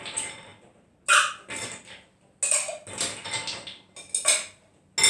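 Ice cubes being scooped and dropped into a metal cocktail shaker, clattering in a series of short separate rattles.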